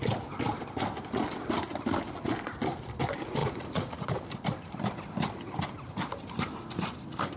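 Hoofbeats of a three-year-old sport horse trotting in hand on a hard gravel yard: an even clip-clop of about three sharp strikes a second, growing fainter in the second half as the horse moves away.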